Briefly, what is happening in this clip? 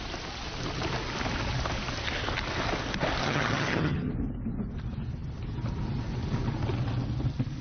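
Thunderstorm on open water: rain pelting the boat and lake, with thunder rumbling low underneath.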